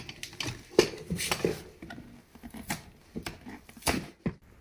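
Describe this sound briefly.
Screwdriver prying at the worn sole of a leather shoe as the old sole is worked loose from the upper: irregular sharp clicks and short scrapes.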